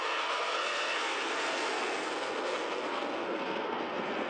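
MiG-29 jet fighter's twin RD-33 turbofan engines, loud and steady, as the jet climbs steeply away.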